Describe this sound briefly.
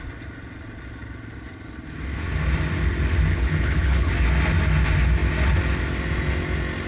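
Small air-cooled single-cylinder four-stroke Yamaha dual-sport motorcycle engine heard on board.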